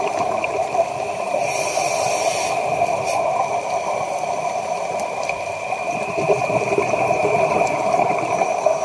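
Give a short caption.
Scuba diver's regulator breathing underwater.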